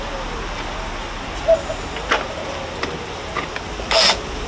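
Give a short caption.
Makita cordless drill/driver run in short trigger bursts against a speaker cabinet's panel, each a brief whir with a rising whine. A few bursts come spaced out.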